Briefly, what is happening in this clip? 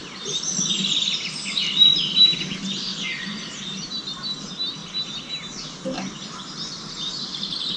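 Small birds chirping and calling in many short, high notes, heard from inside a nestbox.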